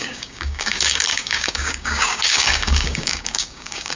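Trading-card pack wrapper being torn open and crinkled by hand, in irregular crackling bursts with a few sharper rips.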